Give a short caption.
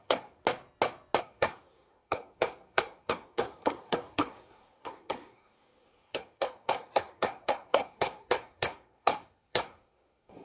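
Hand-hammer blows on hot steel.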